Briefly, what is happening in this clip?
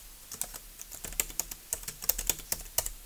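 Typing on a computer keyboard: a steady run of quick key clicks.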